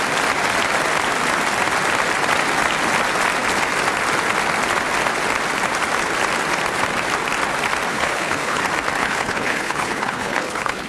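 A hall audience applauding steadily for about twelve seconds, thinning slightly towards the end. Then a single telephone ring, a steady pitched tone lasting about a second and a half.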